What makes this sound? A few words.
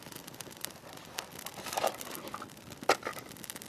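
kindling fire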